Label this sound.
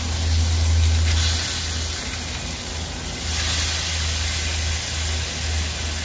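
frying fish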